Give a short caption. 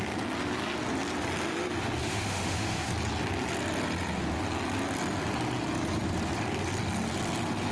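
Engines of several full-size demolition derby cars running together, a loud, steady mass of engine noise with no break.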